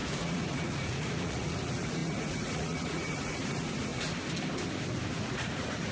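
Extrusion blow molding machine running: a steady, dense machine noise with a low hum, and a couple of short hisses about four and a half and nearly five and a half seconds in.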